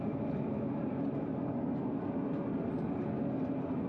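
Jet ski engine running steadily, a continuous drone.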